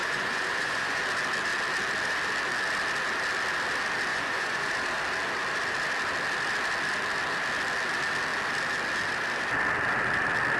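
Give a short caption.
The B-25 Mitchell's two Wright R-2600 Twin Cyclone radial engines droning steadily, heard inside the bomber's nose compartment.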